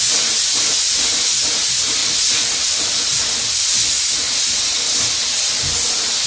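Compressed-air spray gun spraying thinned Raptor bed liner onto a test card: a loud, steady hiss of air and atomised coating.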